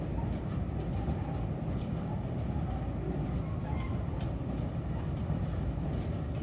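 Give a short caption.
Train of PCA cement tank wagons rolling past over the rails: a steady rumble with faint clicks as the wheels run over rail joints.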